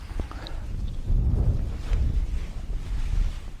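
Wind buffeting the microphone: a low rumble that swells in a gust about a second in and eases off near the end.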